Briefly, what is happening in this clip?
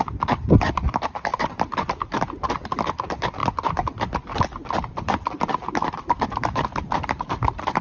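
Hooves of two walking horses, among them a Tennessee Walking Horse gelding, clip-clopping on a paved road: a steady, rapid patter of hoofbeats.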